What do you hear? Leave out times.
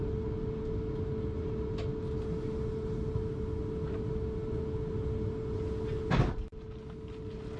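Interior of an electric suburban train.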